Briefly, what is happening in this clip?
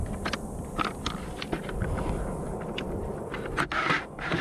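Clicks, knocks and scrapes of a plastic fish-measuring board and landing net being handled against a plastic kayak.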